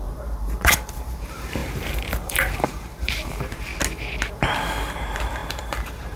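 Divination cards handled on a table: a few sharp snaps and taps as cards are drawn and laid down, then a soft steady rustle of cards sliding in the last two seconds or so.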